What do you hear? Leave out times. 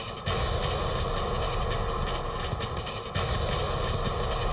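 A horse galloping, its hooves pounding steadily.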